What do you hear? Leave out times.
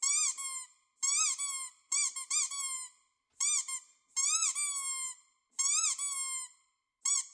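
Squeaky dog toy squeezed over and over.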